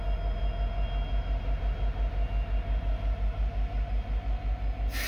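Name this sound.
locomotive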